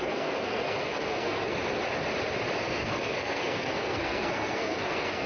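Kapuzbaşı waterfall, a tall cascade falling down a cliff face, heard close up as a steady, even rush of water.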